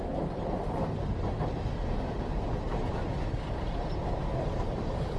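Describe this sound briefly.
Coal train's gondola cars rolling past, a steady, unbroken noise of steel wheels running on the rails.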